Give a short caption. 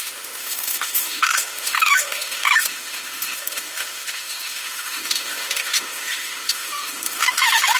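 Small plastic parts of a clockwork toy car clicking and scraping as they are handled and fitted back together by hand.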